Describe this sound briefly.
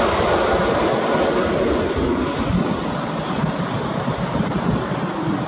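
Jet airliner on landing approach just after passing low overhead.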